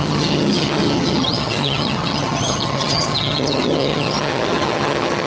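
Small birds chirping in quick short calls over a steady background hum of outdoor noise. About two-thirds of the way through, this switches abruptly to a steady, even hiss.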